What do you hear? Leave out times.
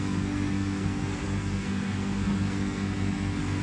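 Steady machine hum: a low drone that slowly swells and fades a little, over a steady hiss.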